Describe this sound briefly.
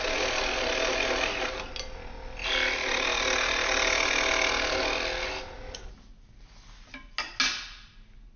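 Delta scroll saw running, its reciprocating blade cutting through a wooden block in four stretches with short breaks as the piece is turned and fed.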